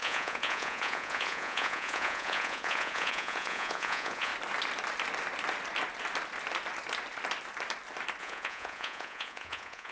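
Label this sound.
audience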